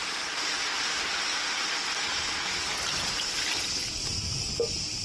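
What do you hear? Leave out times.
A metal spoon stirring and scraping chunks of meat in a metal pan over a wood fire, with scattered sharp clinks of metal on metal as pans and lids are handled. Underneath runs a steady, high-pitched drone of insects.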